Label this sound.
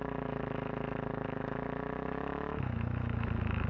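dirt bike engine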